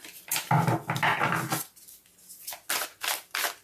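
A large deck of tarot cards shuffled by hand: a stretch of card rustling about half a second in, then a run of short crisp card snaps in the last second or so.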